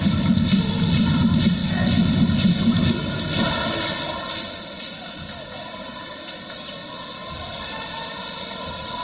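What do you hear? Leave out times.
Basketball arena crowd noise.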